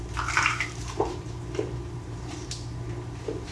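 Two people chewing mouthfuls of fish tartare on sourdough toast: a wet bite and crunch about half a second in, then a few small mouth clicks, over a steady low room hum.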